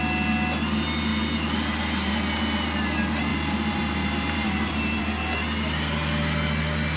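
Hydraulic torque wrench undoing a large undercarriage bolt, its pump running with a steady hum and a few sharp clicks from the wrench head.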